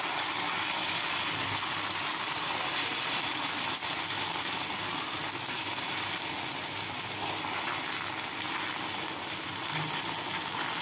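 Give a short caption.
Wheat-flour dosa batter sizzling in oil on a hot tawa, with faint scrapes of the spoon spreading it. The sizzle slowly dies down.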